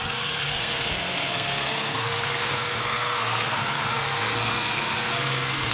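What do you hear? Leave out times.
Corded electric drill running steadily as it bores a hole into the truck's cab, its motor giving an even whine over the grinding of the bit.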